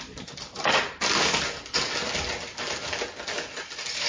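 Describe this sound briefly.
Small plastic Lego pieces being handled and rummaged through.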